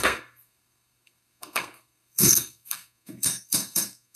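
Clay casino chips clacking together as they are counted out and stacked by hand. Two sharp clacks at the start, then a quick run of clacks from about halfway through.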